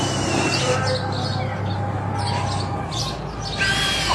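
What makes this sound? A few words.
outdoor ambience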